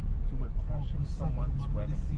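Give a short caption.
Steady road and engine rumble inside a moving passenger van's cabin, with men's voices talking over it.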